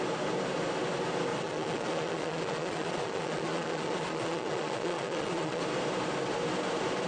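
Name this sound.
machine hum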